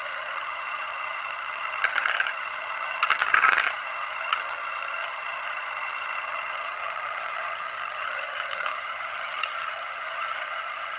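Magom scale model excavator running with a steady whine, slewing and moving on its tracks, with two short louder rough bursts about one and a half and three seconds in.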